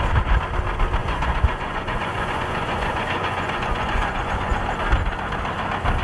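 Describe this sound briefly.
Liugong B160C crawler bulldozer working, its diesel engine running steadily under load with the clank of its steel tracks.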